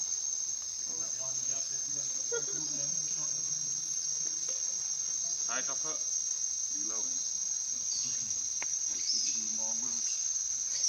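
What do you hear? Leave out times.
Insects singing in a steady, high-pitched drone, with faint low voices and a few clicks.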